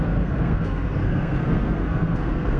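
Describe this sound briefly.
Steady engine and road noise heard from inside a moving vehicle, a loud, even low rumble.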